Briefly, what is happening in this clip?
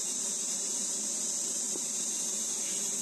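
Steady, high-pitched shrill of insects, a cricket or cicada chorus, with a faint buzz of stingless bees around the open hive.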